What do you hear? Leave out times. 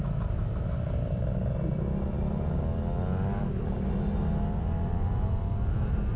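Motorcycle engine accelerating under heavy wind rumble on the microphone.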